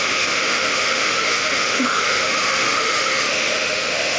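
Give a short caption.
A small motor running steadily with a continuous whirring noise.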